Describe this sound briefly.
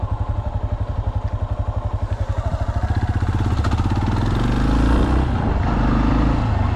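Yamaha Serow's single-cylinder four-stroke engine running on the move.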